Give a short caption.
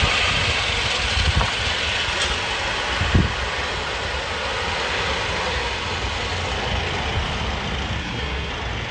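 3.5 inch gauge live steam B2 locomotive running past on elevated track.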